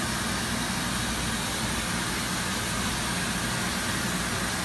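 Static Clean MCS2224 tray cleaning machine running: a steady rushing of air with a low hum underneath.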